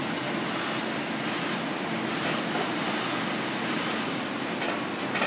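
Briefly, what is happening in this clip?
Heavy machinery running steadily, the crane lifting and swinging the loaded rack.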